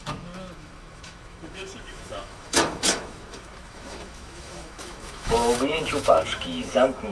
Poznan, Piatkowo district, in fornt of Tesco store - parcel pick up machine
picking up a book from an parcel machine.